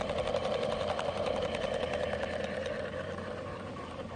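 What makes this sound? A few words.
motor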